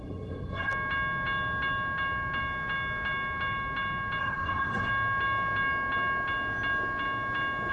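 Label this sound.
crossing bell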